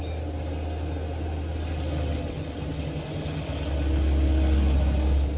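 Stump grinder's engine running as its cutter wheel grinds a stump down into wood chips; the engine gets louder about four seconds in, then eases back.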